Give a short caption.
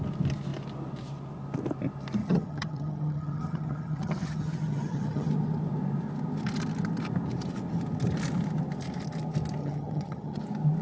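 Ford Mustang heard from inside the cabin, its engine running slowly on a rough dirt track.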